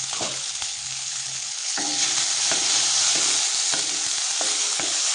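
Mixed vegetables sizzling in oil in a metal kadhai while a wooden spatula stirs them, scraping and knocking against the pan in repeated strokes; the sizzle gets louder about one and a half seconds in as the stirring gets going.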